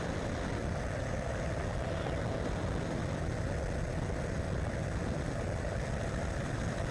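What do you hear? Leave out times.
Weight-shift ultralight trike's engine and pusher propeller running steadily in cruise flight, heard from just behind the propeller, with a heavy low rumble and no change in pitch.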